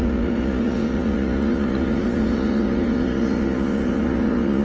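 A steady electrical hum holding one constant pitch, with fainter higher tones above it and no change throughout.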